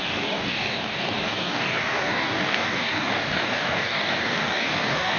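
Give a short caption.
Waterfall cascading down stepped rock.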